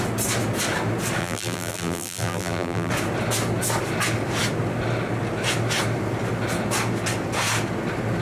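HO scale model freight trains rolling on a layout: irregular clicks and rattles of wheels over the rail joints, the loudest about two seconds in and near the end, over a steady low hum.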